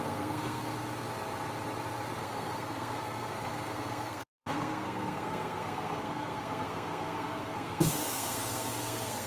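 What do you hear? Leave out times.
Crane truck's diesel engine running steadily.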